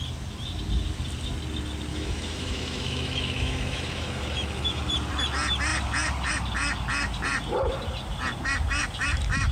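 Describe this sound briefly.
Ducklings peeping.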